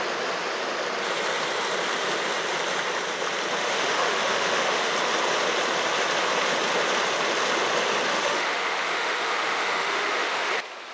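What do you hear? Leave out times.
Partly frozen mountain brook rushing steadily over boulders and between shelves of ice.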